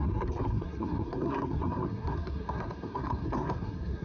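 Small metal lamp parts clicking and rattling as the finial is unscrewed from a lamp's wire harp and the shade is handled, over a low rumble of handling noise.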